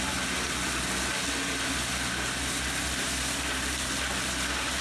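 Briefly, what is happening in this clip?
Tractor engine running steadily under load while a front-mounted sugarcane cutter-windrower cuts down tall cane, with crackling and snapping of stalks over the engine sound. It slowly grows fainter as the machine works its way along the row.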